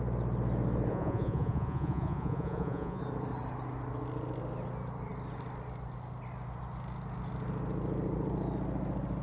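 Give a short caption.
Noorduyn AT-16 Harvard's Pratt & Whitney R-1340 Wasp nine-cylinder radial engine and propeller, flying a display. The engine note swells and fades and its pitch bends up and down as the aircraft turns.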